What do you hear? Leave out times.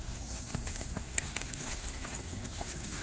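Small, irregular clicks and rustles from a doe rabbit and her five-day-old kits as the kits nurse and squirm against her while she eats leaves.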